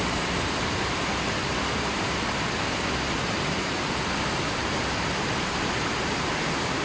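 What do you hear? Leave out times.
River water flowing over rocks in a steady, even rush.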